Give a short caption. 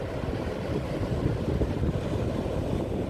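Small sea waves breaking and washing up a sandy beach, a steady rush of surf, with wind on the microphone.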